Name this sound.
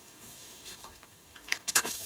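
Lego parts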